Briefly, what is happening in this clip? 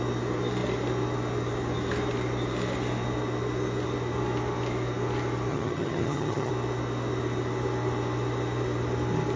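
Industrial sewing machine running steadily, its motor humming as it topstitches the waistcoat's back strap through cloth and lining.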